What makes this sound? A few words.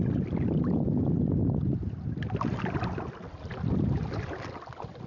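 sea waves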